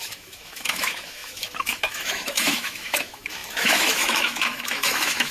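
Live fish flapping and slapping against each other and the wet walls of a pot as a hand grabs among them, with short splashes and knocks that get busier and louder about four seconds in.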